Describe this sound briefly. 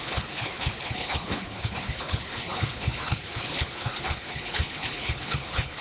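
Sawmill engine idling steadily with a regular pulsing beat.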